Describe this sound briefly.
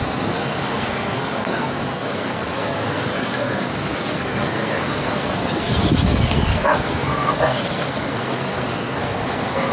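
Open-air hillside ambience: a steady hiss and a thin, steady high tone, with scattered short bird chirps.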